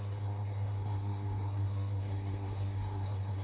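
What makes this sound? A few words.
train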